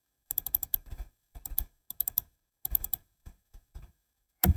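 Computer keyboard keys and mouse buttons clicking in short irregular runs, with the loudest clicks near the end.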